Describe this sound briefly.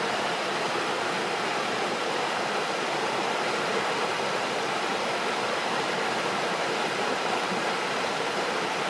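Shallow rocky stream running and splashing over boulders in small cascades: a steady, even rush of water with no change in level.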